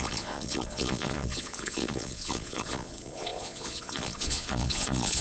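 Irregular knocks and scrapes of a metal mud crab hook being probed into a crab hole among mangrove roots and rotten timber, with bumps against the plastic kayak. The hole sounds empty: nothing answers the hook. A faint steady hum comes in about halfway.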